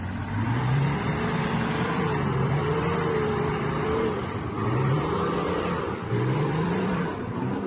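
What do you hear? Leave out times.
Four-wheel-drive ute engine revving up and down repeatedly under load, as a bogged ute is towed out of deep mud on a recovery strap.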